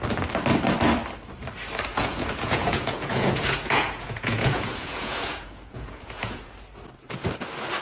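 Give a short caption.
Vinyl wrap film crinkling and crackling as it is pulled, lifted and stretched over a car's fender by hand, in irregular bursts with sharp snaps.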